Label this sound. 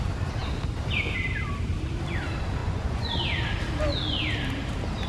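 animal calls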